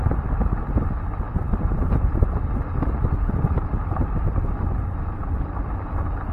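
A vehicle driving on a gravel road: tyres crunching over the gravel in a dense crackle over a heavy low road rumble.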